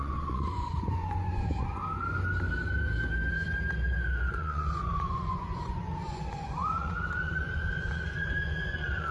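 Emergency vehicle siren in a slow wail: twice it climbs quickly, holds, then slides slowly down over a couple of seconds, each cycle about five seconds long. A steady low rumble runs underneath.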